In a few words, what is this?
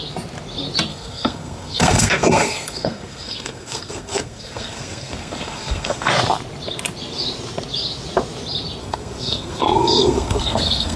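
tool scraping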